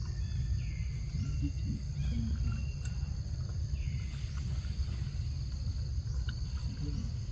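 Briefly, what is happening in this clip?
Tropical forest insect chorus, a steady high-pitched drone.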